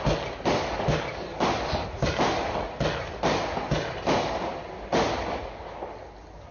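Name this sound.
fireworks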